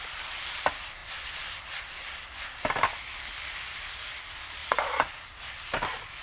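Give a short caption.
Bamboo shoot strips sizzling in a hot wok as they are stir-fried, with a steady hiss. A metal spatula scrapes and clacks against the wok at irregular intervals.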